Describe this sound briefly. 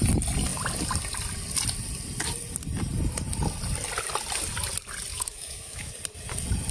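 Raw chicken pieces being washed by hand in a bucket of water: uneven splashing and sloshing, with water dripping off the hands and wet pieces dropped into a metal pot.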